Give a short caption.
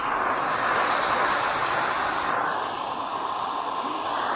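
Gas torch flame hissing steadily as lead body solder is heated on a car door bottom.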